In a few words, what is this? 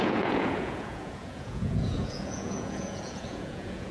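bang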